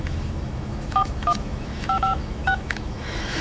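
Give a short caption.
Smartphone keypad touch-tone beeps as a number is dialled, about seven short two-note beeps spaced unevenly.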